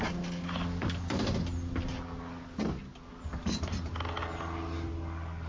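Steady mechanical motor hum, with several clunks and knocks from things being handled in the truck bed and toolbox, the loudest a sharp knock about three seconds in.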